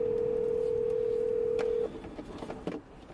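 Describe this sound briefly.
Telephone ringback tone of an outgoing call.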